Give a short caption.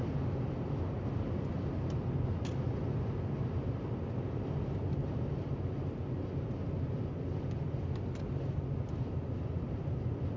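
Steady low road rumble of a car cruising at motorway speed: tyre noise on the asphalt with engine hum, heard from inside the car.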